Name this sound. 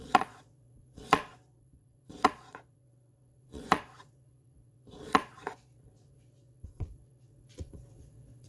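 knife cutting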